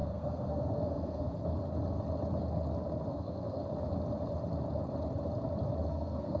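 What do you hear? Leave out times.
Water draining down a plughole through a chrome strainer: a steady gurgling rush, heard from under the water.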